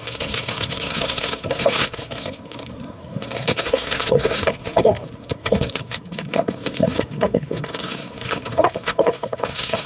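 Wrapping being handled: crinkling and tearing with many scattered sharp clicks and light knocks, easing off briefly about two and a half seconds in.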